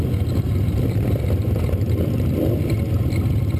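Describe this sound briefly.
Motorcycle engine running at low parade speed, heard close up from the bike itself: a steady low rumble that briefly rises in pitch a few times as the throttle is opened.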